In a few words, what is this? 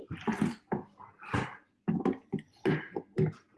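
water bottle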